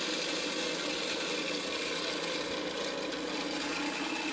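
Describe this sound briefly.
Portable electric dry mill grinder running under load, grinding cracked corn.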